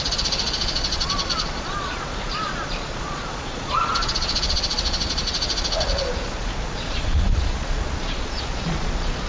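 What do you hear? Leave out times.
Male bull-headed shrikes calling back and forth.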